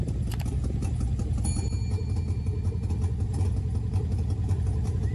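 Chevy Silverado's cammed 5.3-litre LS V8 idling steadily just after its first start, still untuned with the new cam breaking in. It is a little loud because of a small leak at one of the headers.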